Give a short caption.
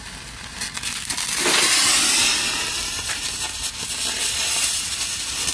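Thermite burning.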